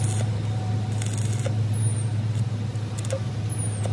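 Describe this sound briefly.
A machine's steady low hum.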